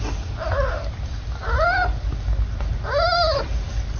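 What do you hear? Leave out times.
Newborn kitten mewing faintly.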